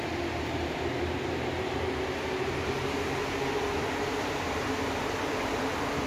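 Santiago Metro train running through the tunnel, heard from inside the car: a steady rumble with a hum of several tones over it.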